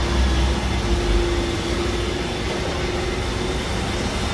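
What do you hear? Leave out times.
iRobot Roomba i7 robot vacuum running in spot-clean mode: a steady whir of its suction motor and brushes.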